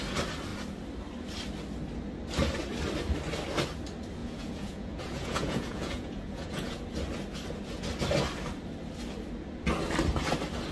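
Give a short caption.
Packing peanuts being scooped out of a cardboard box into a plastic bag: irregular rustling of the loose peanuts and the crinkling bag, coming in uneven surges.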